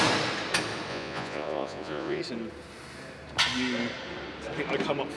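Two loud metal clangs of gym weights, one just after the start and another near three and a half seconds in, each ringing briefly.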